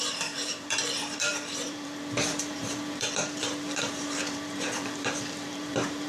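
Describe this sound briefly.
A spoon stirring and scraping in a mixing bowl as flour is poured in and mixed into yeast water, with scattered light clicks and taps of the spoon against the bowl.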